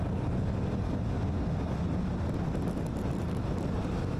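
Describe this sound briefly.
Wind rushing over the microphone of a motorcycle-mounted action camera at riding speed, with a small underbone motorcycle's engine running beneath it, its note showing through at times.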